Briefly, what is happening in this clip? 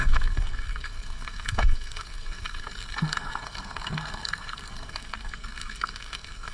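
Muffled underwater sound of a snorkeler swimming with the camera: water sloshing and gurgling.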